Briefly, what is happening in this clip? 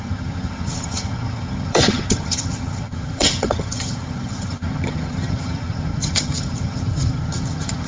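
A hatchet splitting kindling on a wooden stump chopping block: three sharp chops.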